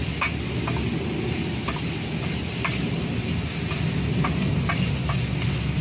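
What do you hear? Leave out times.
Squid and vegetables sizzling as they fry in a hot metal pan, stirred with a utensil that clicks and scrapes against the pan now and then.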